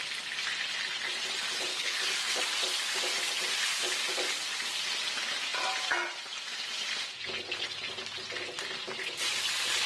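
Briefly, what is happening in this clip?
Food sizzling in hot oil in a nonstick wok, stirred with a spatula.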